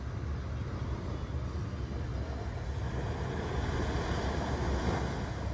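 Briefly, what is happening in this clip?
Small sea waves breaking and washing up a sandy beach, over a steady low rumble of wind on the microphone.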